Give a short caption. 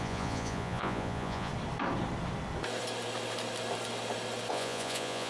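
Light scrapes and small clicks of a stick working two-part filler into a wooden drill handle.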